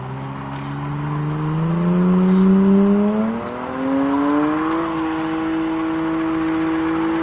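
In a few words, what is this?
car engine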